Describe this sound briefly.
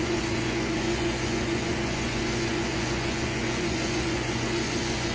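Small gasoline engine of a pressure washer running steadily with the hiss of the water spray.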